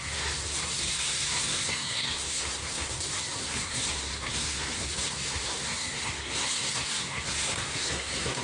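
Dry grass and straw rustling and crackling close by, with soil being scraped as hands dig through it, over a steady low hum.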